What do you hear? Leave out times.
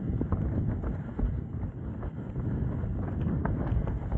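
Trek Top Fuel 8 mountain bike descending a dirt trail at speed: wind buffeting the microphone over the rumble of tyres on the ground, with many short clicks and rattles from the bike and loose debris.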